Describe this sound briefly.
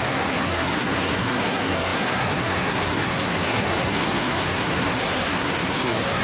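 Steady rush of water pouring from water-slide outlets into a splash pool.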